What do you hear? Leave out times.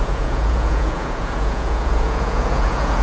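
Busy city street traffic: a steady low rumble of engines and tyres from many vehicles.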